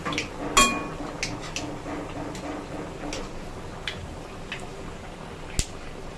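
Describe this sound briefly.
Thekua (wheat-flour dough cakes) deep-frying in hot oil in a metal kadhai: a steady sizzle with scattered sharp pops and clicks. A perforated metal slotted spoon clinks against the pan several times.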